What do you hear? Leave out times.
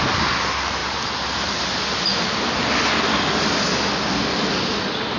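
Wind buffeting a handheld microphone over steady outdoor background noise.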